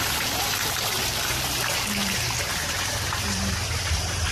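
Water pouring steadily from stone water spouts and splashing below.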